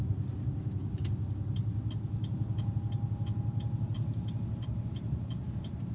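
Steady low rumble of a Renault truck's diesel engine and tyres heard inside the cab while driving on the motorway. A single click comes about a second in, then a run of evenly spaced light ticks, about three a second, lasting roughly four and a half seconds.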